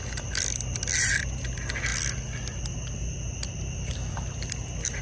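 Three short scrapes, about half a second apart, from fishing gear being handled, over a steady high drone of night insects.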